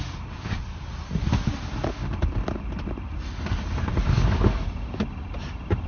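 Footsteps and handheld phone handling noise: scattered knocks and rustles over a steady low rumble.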